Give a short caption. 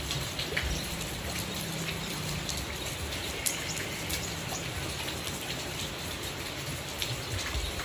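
Steady rain falling through a leafy tree, with many small, sharp drop taps scattered through the hiss.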